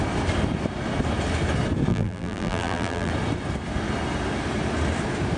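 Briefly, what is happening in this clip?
Freight train's covered hopper and tank cars rolling past, their steel wheels rumbling and clicking over the rails.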